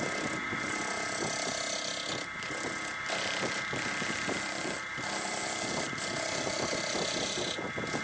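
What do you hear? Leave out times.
Wood lathe running with a steady motor whine while a gouge cuts into a spinning green log blank, a continuous rasping cut that throws off shavings. The cutting noise breaks off briefly many times.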